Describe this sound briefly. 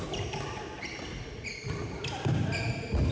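Badminton rally.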